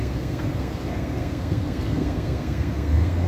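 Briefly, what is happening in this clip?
Street traffic: a steady low rumble of vehicles.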